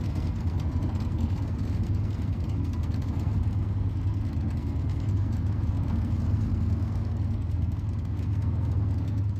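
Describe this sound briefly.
Bristol K5G double-decker bus's Gardner five-cylinder diesel engine running steadily as the bus drives along, heard from inside the bus as a loud, deep engine note with road and body noise.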